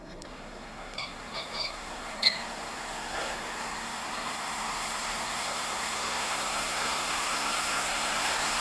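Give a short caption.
Rack-mount server chassis fans spinning up at power-on: a whine that rises slowly in pitch over rushing air, growing steadily louder.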